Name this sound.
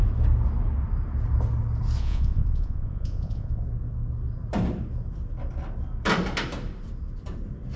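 headlight trim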